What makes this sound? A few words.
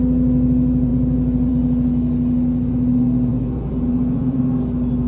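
lawn mower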